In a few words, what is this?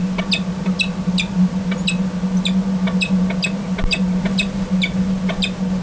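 falcon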